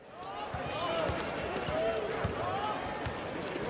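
Live NBA game sound from the court: a basketball bouncing on hardwood and sneakers squeaking, over arena crowd noise, rising in over the first second.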